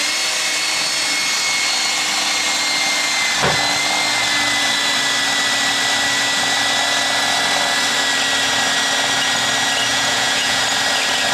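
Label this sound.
electric drill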